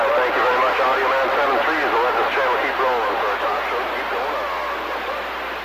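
Another station's voice coming in over a CB radio speaker, thin and band-limited with steady hiss underneath, as from a weak long-distance signal.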